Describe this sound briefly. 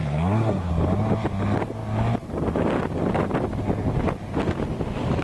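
Quad bike engine running close by, its pitch rising and falling several times as the throttle is worked.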